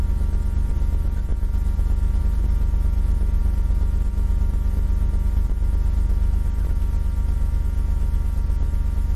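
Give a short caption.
A loud, steady electrical hum with a few fixed higher tones over it, unchanging throughout and with no voices: the program sound has dropped out and hum or buzz has taken its place, an audio fault in the broadcast feed.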